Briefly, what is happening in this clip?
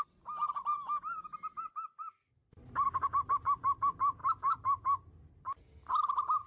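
Zebra doves (perkutut) cooing.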